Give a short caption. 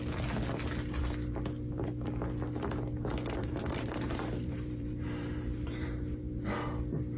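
Loose popped popcorn being scooped up by hand, a dense crinkly rustling with small crunches.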